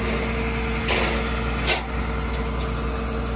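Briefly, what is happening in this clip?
Flatbed tow truck idling with a steady hum from its engine and hydraulic pump while the tilt bed is worked.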